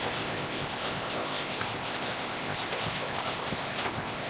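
Steady rain falling on gravel and stacked lumber: an even hiss dotted with many small drop ticks.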